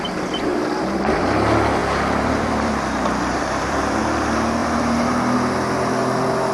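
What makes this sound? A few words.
engine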